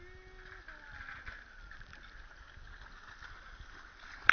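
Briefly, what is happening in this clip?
Lagoon water sloshing and lapping against a waterproof action-camera housing held at the surface, with faint distant voices.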